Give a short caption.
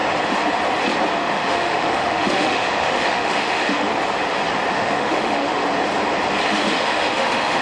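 Shin-Keisei 200 series electric train, an old nose-suspended-motor (tsurikake) type, running steadily along the line as heard from its cab: a continuous drone of motors, gears and wheels on the rails.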